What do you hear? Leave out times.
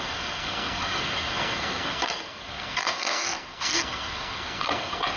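Cordless power tool run in several short bursts to back out motor-mount bolts, with a few sharp metal clicks between the bursts.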